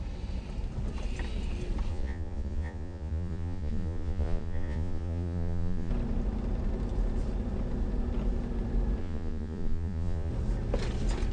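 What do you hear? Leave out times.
Ram Power Wagon pickup's Hemi V8 driving up a gravel road, heard from inside the cab: a steady low rumble of engine and tyres on gravel.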